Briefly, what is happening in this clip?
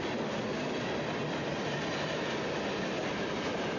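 Freight train's covered hopper cars rolling past at close range: a steady, loud rumble of steel wheels running on the rails.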